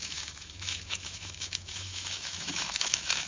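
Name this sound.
plastic wrapping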